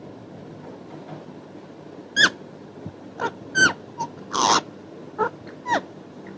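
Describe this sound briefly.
Rose-ringed parakeet making short, high-pitched squeaky chirps that sweep up and down in pitch.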